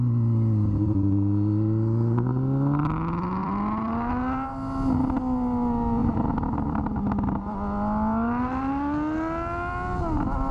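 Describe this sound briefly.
Suzuki GSX-S750 inline-four engine running through a straight pipe with no muffler, revving up and rolling off again and again while riding, with the pitch dropping sharply at each gear change. There are occasional sharp pops when the throttle closes.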